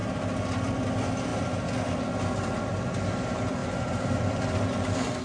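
John Deere 2038R compact tractor's diesel engine working steadily under load while driving a PTO flail mower through tall brush: an even engine drone mixed with the rush of the spinning flails. It stops abruptly near the end.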